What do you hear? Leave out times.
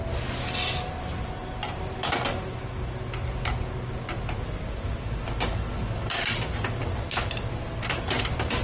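Hard plastic clicks, knocks and a short rattle of a laser printer's casing and parts being handled and pulled apart by hand. The strokes come at irregular intervals.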